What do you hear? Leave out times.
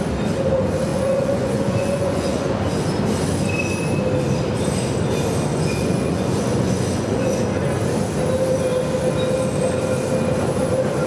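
Chicago 'L' elevated train running on its steel elevated track, its wheels squealing in thin high whines over a steady rumble.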